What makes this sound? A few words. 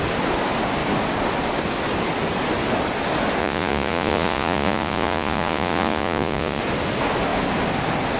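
wind noise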